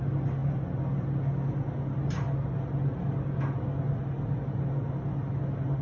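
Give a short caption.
Steady low machinery hum.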